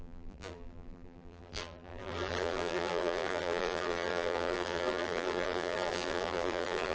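Lottery ball draw machine starting up about two and a half seconds in, its mixing chamber churning the numbered balls with a steady clattering noise. Before that there is a low hum and two light clicks.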